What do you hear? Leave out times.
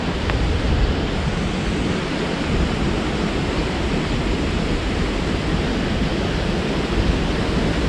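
Wind rushing over a head-mounted GoPro's microphone while riding a bicycle.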